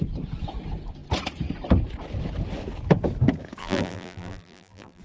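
Knocks, clatter and rustling of gear being handled on a fishing boat's deck: several separate sharp knocks over a noisy background, easing off near the end.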